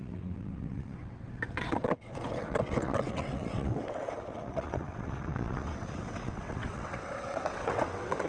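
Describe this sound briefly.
Skateboard wheels rolling on concrete.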